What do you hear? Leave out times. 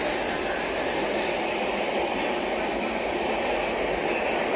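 Indian Railways WAP-7 electric locomotive horn sounding a long steady multi-note blast.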